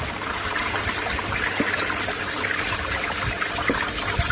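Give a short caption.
Water swirling and sloshing in a plastic tub as a hand stirs it round into a whirlpool, with a steady watery rush and a few short, sharper splashes.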